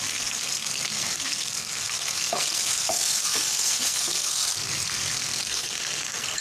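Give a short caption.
Chicken and garlic-ginger paste frying in hot vegetable oil in a nonstick wok, sizzling steadily, with a wooden spoon stirring against the pan.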